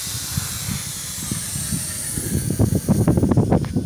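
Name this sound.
quadcopter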